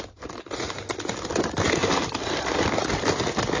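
A brown paper bag crinkling and rustling in the hands as it is handled. It starts about a second in and goes on as a dense crackle.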